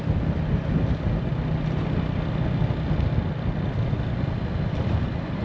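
Motorcycle engine running steadily at riding speed, a low hum mixed with rushing wind and road noise.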